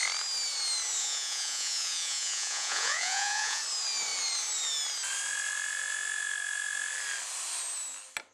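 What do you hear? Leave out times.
Corded electric drill boring into a wooden frame.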